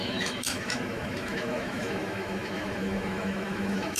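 Small handling clicks from a circuit board and its wires being positioned for soldering: two sharp clicks about half a second and a second in, over a steady low hum.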